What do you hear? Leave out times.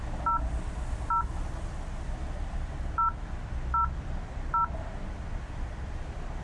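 Door intercom keypad beeping as its buttons are pressed: eight short two-tone beeps, all alike and unevenly spaced, over a steady low street rumble.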